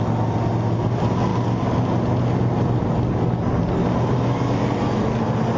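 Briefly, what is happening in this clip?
Vintage dirt-track race car's carbureted engine heard from its own hood, running loud. Its pitch holds steady for the first part.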